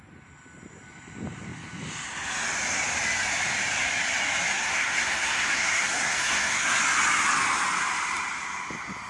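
Intercity passenger train passing through without stopping, pushed by an electric locomotive at the rear: a rushing of wheels and air that swells about two seconds in and slides down in pitch. It is loudest as the locomotive goes by near the end, then starts to fade.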